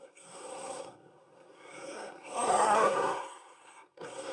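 Losi DBXL-E 2.0 electric RC buggy running on a loose dirt track, its motor and drivetrain whirring with tyres scrabbling on the dirt. The sound rises and falls and is loudest about two and a half seconds in.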